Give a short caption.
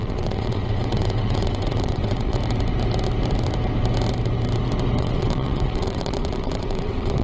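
Chevrolet S-10 pickup driving, its engine and road noise heard from inside the cab as a steady low drone.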